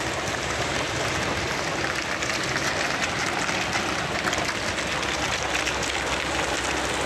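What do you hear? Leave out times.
Keestrack Pioneer mobile screening plant running: its Deutz diesel engine, vibrating screen box and conveyor belts make a loud, steady mechanical din with a low hum underneath, as stone and gravel pass through the screen.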